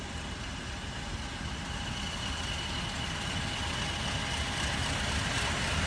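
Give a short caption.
Class 50 diesel-electric locomotive with its English Electric 16-cylinder engine approaching at speed, growing steadily louder from faint to loud as it nears and draws alongside.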